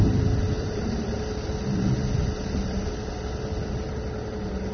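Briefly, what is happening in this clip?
Dump truck's diesel engine running steadily while its raised bed tips out a load of gravel, with a steady whine.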